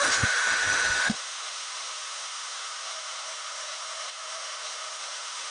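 A 3D printer running as it prints, with a steady whine and irregular low whirring from its moving parts, cut off by a sharp click after about a second. A steady, faint hiss follows.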